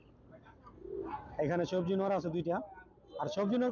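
Domestic pigeons cooing in a wire cage, mixed with men's voices close by.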